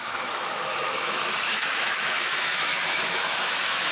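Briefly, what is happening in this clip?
Model train with maroon coaches running past close by.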